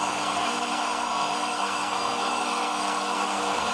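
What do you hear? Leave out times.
CNC router spindle running while milling through 4 mm hard PVC sheet: a loud, steady whine over cutting noise.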